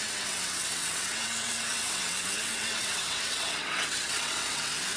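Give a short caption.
Engine-driven rotary rescue saw (cut-off saw) cutting through a car's steel roof pillar, its abrasive blade grinding metal and throwing sparks. The engine note sags and recovers several times as the blade bites into the pillar.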